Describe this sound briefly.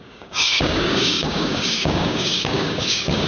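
Punches and kicks landing on Muay Thai pads in rapid succession.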